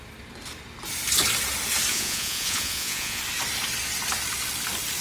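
A kitchen faucet's pull-down sprayer comes on about a second in and sprays water onto a beagle puppy's soapy coat in the sink, a steady hiss of spray.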